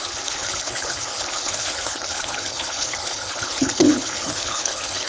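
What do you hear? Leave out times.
Chicken karahi broth boiling steadily in a large aluminium pot, a constant bubbling hiss.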